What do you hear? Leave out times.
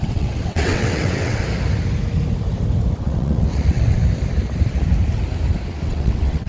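Wind buffeting the microphone over the steady wash of surf on a sandy beach.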